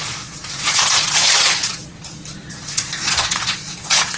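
Paper wrapping and a rolled diamond painting canvas rustling and crinkling in several irregular bursts as the canvas is unwrapped and unrolled by hand, with a short lull about two seconds in.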